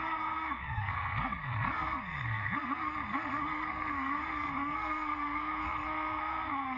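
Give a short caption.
OS V-Spec 3.5 cc (.21) nitro engine of a Thunder Tiger EB4S3 1/8-scale buggy, heard up close from on board, running at high revs with short dips as the throttle is lifted.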